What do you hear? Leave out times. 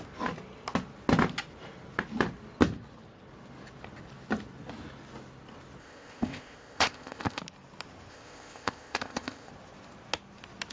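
Handling noises as a laptop is turned and its parts touched: a dozen or so scattered clicks, taps and light knocks. A faint, steady low hum runs underneath.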